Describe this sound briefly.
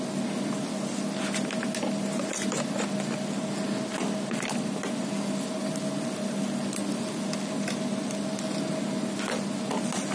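Scattered small clicks and ticks of a screwdriver and small screws on a laptop's metal palmrest frame.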